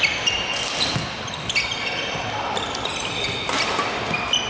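Badminton doubles rally: repeated sharp smacks of rackets hitting the shuttlecock and court shoes squeaking on the gym floor.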